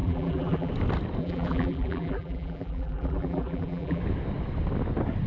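Riding wind buffeting the GoPro Hero 7 Black's microphone on a descending mountain bike, with the rumble of the Radon Swoop 8.0 AL enduro bike rolling over the dirt trail. A short cluster of sharp clicks and rattles comes a second and a half to one and a half seconds in.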